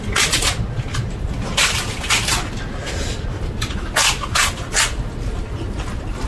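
Crisp papad crackling as it is broken by hand and bitten: three clusters of short crunches, with soft squishing of fingers mixing rice and dal in between.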